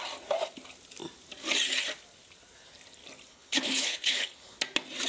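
Metal spoon stirring and scraping through thick chicken-and-masala mix in a large metal pot: several scraping strokes, the longest near the end, with sharp clinks of the spoon against the pot between them.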